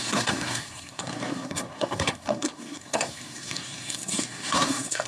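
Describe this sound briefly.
Water trickling and pouring as the catch is rinsed out of a high-banker gold sluice into a gold pan, with scattered knocks and clatters of gear and gravel.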